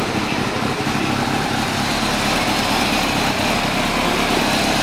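1996 Kawasaki ZX-11's inline-four engine idling steadily.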